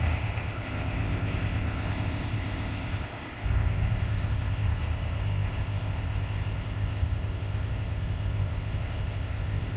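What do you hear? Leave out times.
JCB Fastrac 3230 tractor engine running under load as it pulls a rear-mounted rotary tiller through the soil.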